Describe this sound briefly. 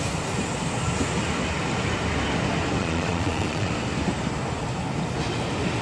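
Passenger coaches rolling past with a steady rumble of wheels on rail and thin wheel and brake squeal as the train slows to stop at the platform.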